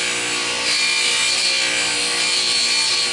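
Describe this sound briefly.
Sliding table panel saw running, its blade shaving the edge of an MDF disc as the disc is turned on a centre pin against it, trimming the corners off to cut it round.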